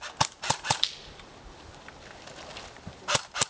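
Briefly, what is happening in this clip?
Airsoft rifle shots.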